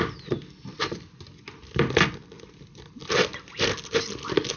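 Paperback books handled on a wooden shelf: irregular rustles, scrapes and light knocks as a book is pulled out from the row and the others are pushed along.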